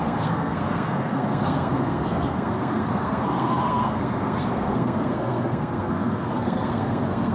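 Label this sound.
ambient rumble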